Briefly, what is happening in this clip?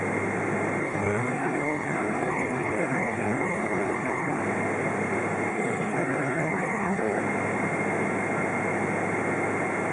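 Cabin noise of a KLM Boeing 777-200 taxiing, its GE90 turbofan engines running at taxi power. It is a steady rushing hum with a constant high whine, heard from inside the cabin.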